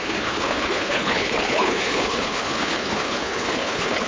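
Shallow river running over rocks: a steady rush of flowing water.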